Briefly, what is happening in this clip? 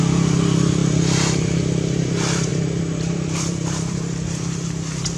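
A motor vehicle passing on a nearby road.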